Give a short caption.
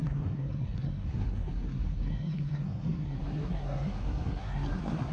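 Mazda MX-5 NC's four-cylinder engine pulling at track speed, its note rising slowly and easing off a couple of times, heard from inside the open cockpit with heavy wind rush over the microphone.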